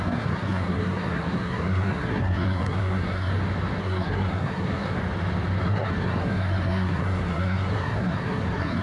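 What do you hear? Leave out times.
Inside an InterCity passenger coach running at speed: a steady low rumble of wheels on rails, with a few faint clicks at irregular intervals.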